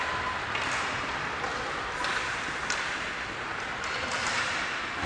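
Ice hockey play: skate blades scraping on the ice, with several sharp clacks of sticks and puck.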